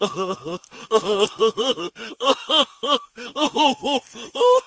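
A person's voice making a quick run of short vocal sounds, each rising and falling in pitch, several a second, with brief gaps between.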